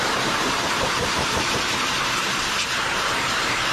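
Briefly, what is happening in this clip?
High-velocity pet dryer running steadily, blasting air through its hose and nozzle into a Great Pyrenees' thick white coat.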